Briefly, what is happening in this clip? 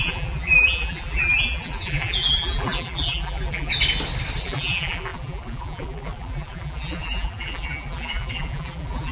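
Birdsong: clusters of high chirps and short trills.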